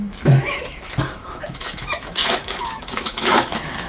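A dog whining outside a closed door, over the crinkling and tearing of a foil trading-card pack wrapper.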